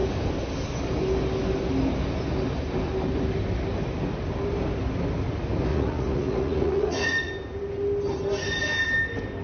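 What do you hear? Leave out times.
Diesel multiple unit running past close by: steady rumble of its engines and wheels on the rails.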